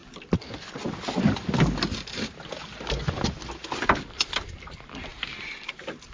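Irregular knocks and clicks of fishing gear being handled aboard a small boat, loudest around one to one and a half seconds in.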